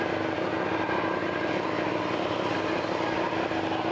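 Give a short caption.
Car engine held at steady high revs as its front tyres spin on the spot in a burnout, with a hiss of tyre noise over the engine note.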